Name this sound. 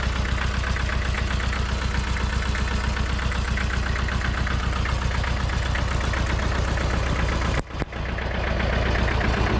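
tractor engine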